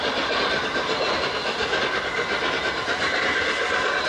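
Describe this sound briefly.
LNER A3 Pacific Flying Scotsman, a three-cylinder steam locomotive, approaching with its train, its exhaust beats and running noise growing louder as it nears.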